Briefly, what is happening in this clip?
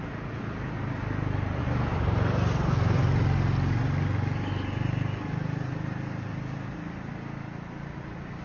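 KAI KT-1 Woongbi trainer's turboprop engine and propeller running as the aircraft taxis.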